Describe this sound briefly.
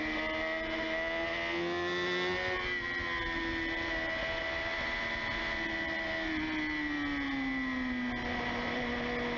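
Motorcycle engine heard from onboard, revving up and easing off as the bike accelerates out of and slows into bends, its pitch rising and falling several times. Wind and road noise run underneath, along with a steady high whine.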